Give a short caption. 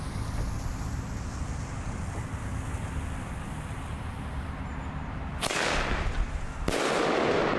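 Nico Flashbang airbomb firework.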